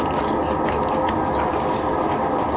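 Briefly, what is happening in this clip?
Close-miked eating: a person chewing food, with many quick, irregular wet mouth clicks and smacks over a steady low background noise.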